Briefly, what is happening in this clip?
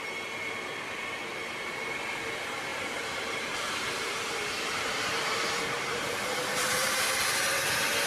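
Double-deck electric passenger train running slowly past, its motor whine rising a little in pitch as it gathers speed.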